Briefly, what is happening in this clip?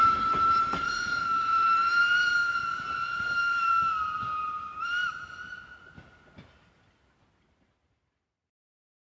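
Steam train running.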